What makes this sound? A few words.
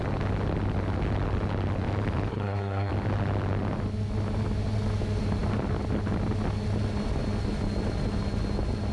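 drone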